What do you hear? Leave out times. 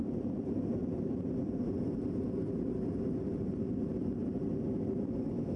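Steady cabin noise of a jet airliner in its climb after takeoff: an even, unbroken low rumble of engines and airflow heard inside the cabin at a window seat.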